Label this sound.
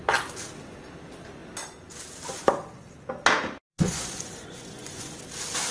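knife, plastic bag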